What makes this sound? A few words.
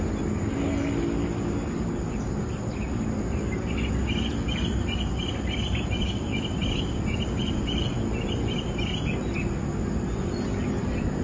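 insect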